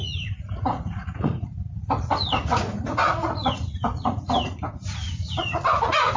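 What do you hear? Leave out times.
Native chickens clucking, busy and repeated.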